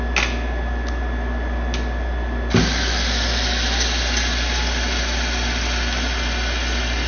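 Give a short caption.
Compact Ryobi cordless driver whirring as it backs out the security Torx screws from a Ridgid 18V lithium-ion battery pack's case.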